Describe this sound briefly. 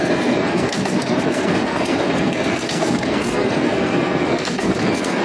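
Steady loud clatter of metalworking machines forming steel padlock shackles, with a few sharp metal clicks scattered through it.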